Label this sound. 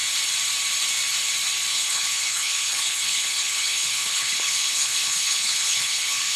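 toy motor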